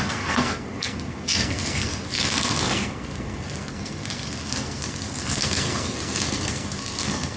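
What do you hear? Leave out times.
Plastic protective film on a diamond painting canvas rustling and crackling in irregular bursts, with small sharp clicks, as the rolled canvas is unrolled and flattened by hand.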